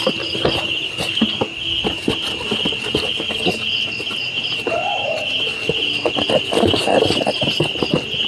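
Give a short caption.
Steady high-pitched insect chirping with a fast, even pulse, over scattered sharp clicks and knocks of a newborn piglet being handled close to the microphone.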